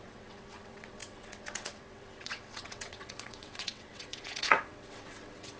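Thin plastic crinkling as fingers work a tiny zip-top bag open, in scattered crackles that grow busier partway through, with one louder crackle near the end.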